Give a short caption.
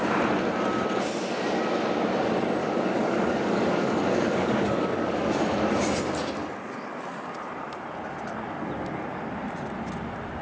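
Diesel-hauled grain trains running past: locomotive engine rumble and the steady rolling noise of wagons on the rails.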